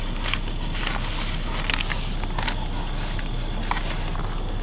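Newspapers being handled and assembled: newsprint rustling, with scattered light clicks and taps and a longer rustle a second or so in, over a steady low hum.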